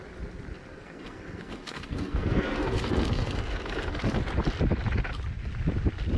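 Zero 10X electric scooter ridden over a loose shale and gravel trail: wind buffeting the microphone, with tyre rumble and many rattling clicks. The noise grows louder about one and a half seconds in.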